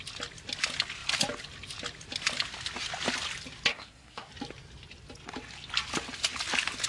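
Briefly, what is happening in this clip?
Hands splashing and squelching in shallow muddy water, with irregular small splashes and drips.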